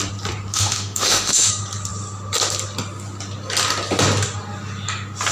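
Plastic storage boxes and food packets being moved about on refrigerator shelves: irregular clicks and knocks of plastic on the shelves, roughly one a second, over a steady low hum.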